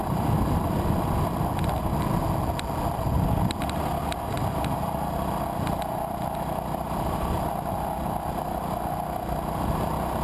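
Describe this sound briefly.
KTM adventure motorcycle running steadily at cruising speed on a gravel road, with engine, tyre and wind noise blended into a constant rush, and scattered light ticks throughout.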